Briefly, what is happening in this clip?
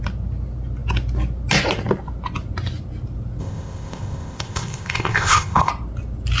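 Hands squishing and kneading colourful slime filled with mini balls, giving scattered small clicks and crackles. A few sharp pops stand out.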